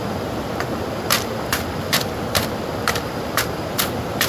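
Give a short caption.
A single sharp knock.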